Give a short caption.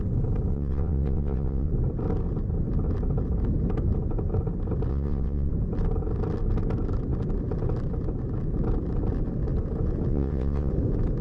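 Motor vehicle driving along a road: a steady, loud low rumble of engine and tyres, with light clicks and rattles throughout.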